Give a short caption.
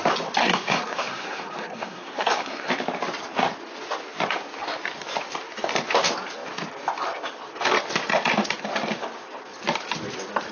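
Irregular knocks, clicks and scuffles of Magyar vizsla dogs playing, a puppy nosing a plastic tub around on a rug.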